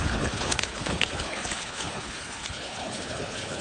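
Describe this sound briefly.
Heavy typhoon rain pouring, with drops ticking sharply close to the microphone.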